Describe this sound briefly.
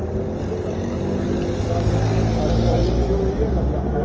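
Busy city street.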